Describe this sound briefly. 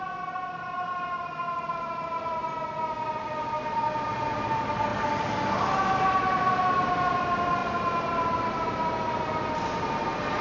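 Fire engine's mechanical siren wailing.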